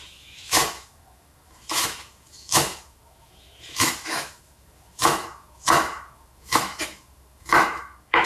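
Chef's knife chopping Chinese chives on a wooden cutting board: a series of separate knife strikes against the board at an uneven pace, some in quick pairs, coming faster in the second half.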